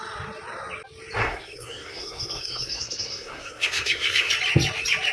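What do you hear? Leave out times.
Birds chirping in several bursts of quick, high trilled calls, with pauses between them.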